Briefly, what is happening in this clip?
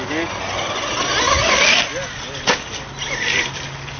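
R/C monster trucks running through mud, their motors revving up and down, with voices of onlookers around them.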